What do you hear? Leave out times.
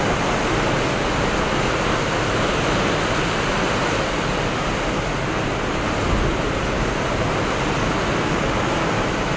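Typhoon-force wind and torrential rain making a steady, heavy hiss.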